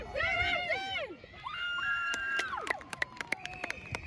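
Spectators at a rugby league match shouting and yelling encouragement in high, excited voices, with long drawn-out yells in the middle. A quick run of sharp hand claps comes in the last second.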